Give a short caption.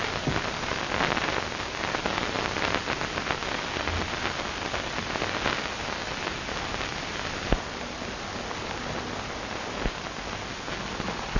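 Steady hiss and crackle of an old optical film soundtrack.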